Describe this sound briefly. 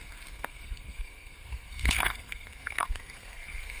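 Underwater audio through an action camera's waterproof housing: water swishing past.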